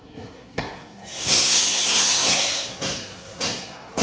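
Corded electric drill running once for about a second and a half, driving a screw into the underside of a chair seat, with a short click just before it.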